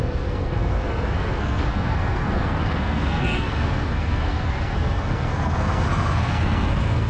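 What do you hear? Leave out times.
Steady rush of wind and road noise from riding along a busy road, heaviest in the low end, with the faint engines of other vehicles passing now and then.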